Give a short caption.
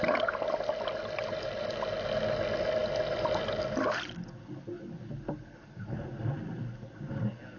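Muffled underwater sound from a camera submerged beside a boat: a steady hum with water rushing, bubbling and clicking against the microphone.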